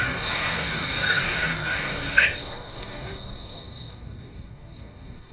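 A cricket chirping at a steady rhythm, about three chirps every two seconds, after a single sharp click about two and a half seconds in.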